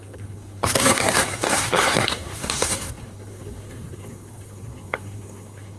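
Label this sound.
handling noise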